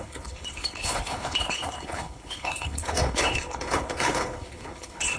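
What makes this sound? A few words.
puppy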